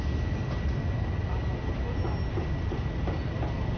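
Steady low rumble of busy street ambience with traffic.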